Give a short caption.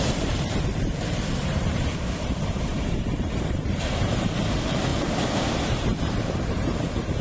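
Ocean surf breaking and washing up the sand, with wind buffeting the microphone as a steady low rumble.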